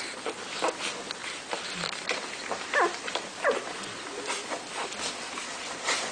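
Week-old golden retriever puppies nursing, with scattered wet sucking and smacking clicks and two short falling squeaks about two and a half and three and a half seconds in.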